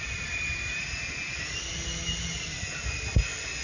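Blade CX Scout coaxial RC helicopter's small electric motors and rotors whining steadily in flight, the pitch rising slightly and then dropping back. A single sharp thump a little over three seconds in.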